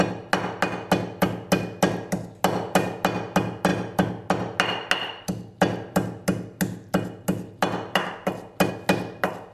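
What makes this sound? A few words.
mortar and pestle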